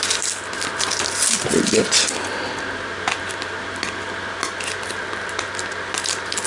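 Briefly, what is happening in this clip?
Masking tape being peeled off a sheet of acrylic by hand, giving irregular crackling tearing sounds.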